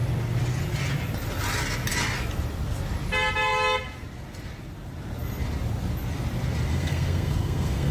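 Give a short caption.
Street traffic with engines running steadily and a vehicle horn.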